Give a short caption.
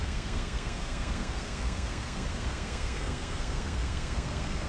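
Steady rushing noise with a deep rumble, heard while riding a long escalator in a large airport terminal hall: escalator running and hall air handling blended together.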